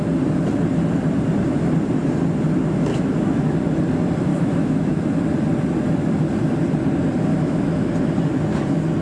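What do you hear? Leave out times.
Steady cabin noise of a Boeing 747-400 in flight, heard from a window seat over the wing: a constant low roar from the General Electric engines and the air rushing past the fuselage, with no change in pitch or level.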